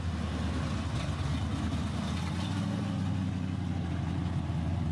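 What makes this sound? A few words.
car engine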